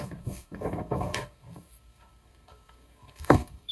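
Soft handling sounds of hair extensions being pressed onto a canvas panel, then a single sharp knock about three and a half seconds in as a hot glue gun is set down on the table.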